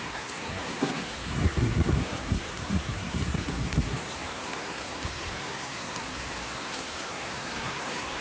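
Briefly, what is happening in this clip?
Heavy rain falling on standing floodwater, a steady hiss of drops striking the water's surface.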